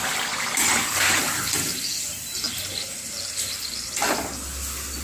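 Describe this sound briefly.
Hot oil sizzling in a kadai as fried samosas are lifted out on a slotted steel spatula, with a few light clinks of the spatula against the pan.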